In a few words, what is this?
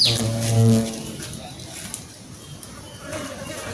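bird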